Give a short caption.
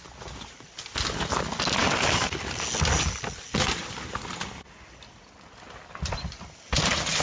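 Mountain bike riding on a dirt trail: tyres on dirt and the bike rattling over bumps, coming in irregular loud bursts with quieter stretches between.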